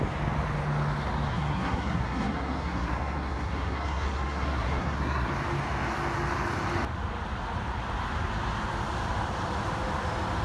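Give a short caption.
Steady interstate highway traffic: tyre noise and the diesel engines of passing heavy trucks.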